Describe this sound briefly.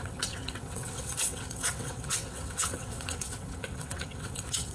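Close-miked chewing and crunching of food, with a steady run of small sharp mouth clicks and bites.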